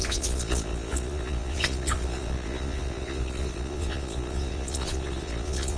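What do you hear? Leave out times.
A plastic fork stirring saucy rotini pasta in a bowl: scattered wet, squishy clicks as the noodles are turned, over a steady low hum.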